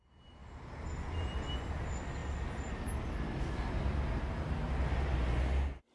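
Outdoor ambience like street traffic: a steady low rumble under a hiss, with a few faint short high tones over it. It fades in over the first second and cuts off abruptly about six seconds in.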